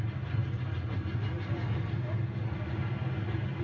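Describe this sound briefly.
Model railway layout's built-in sound system playing a busy-station soundscape: crowd chatter over a steady low train rumble.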